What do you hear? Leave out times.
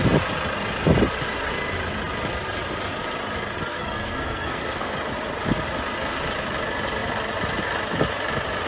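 Heavy diesel semi-trucks running steadily as a convoy of tractor-trailers rolls past at low speed.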